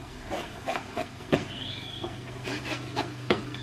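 Hands handling a trainer and its wrapping paper: light rustling and rubbing with a few soft clicks and taps, over a low steady hum.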